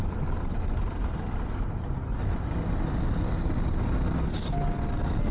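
Riding noise from a KTM 390 Adventure's single-cylinder engine on the move, with wind rushing steadily over the microphone.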